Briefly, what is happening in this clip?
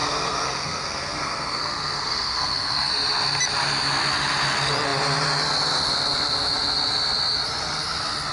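JJRC H12C toy quadcopter's motors and propellers buzzing with a high whine as it hovers and manoeuvres, the pitch wavering and the loudness swelling and ebbing as it moves nearer and farther.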